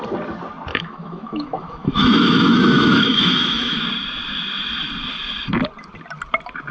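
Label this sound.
underwater water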